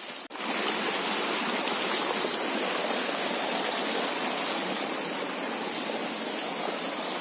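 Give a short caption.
Steady rushing of a shallow, rocky stream flowing over stones.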